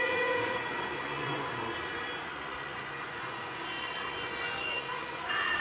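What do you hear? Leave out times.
Car horns honking in long held blasts, several overlapping, the kind of horn-blowing heard from a football victory motorcade.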